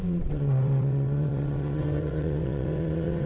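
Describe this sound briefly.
Sports car engine accelerating up through the gears: the engine note climbs.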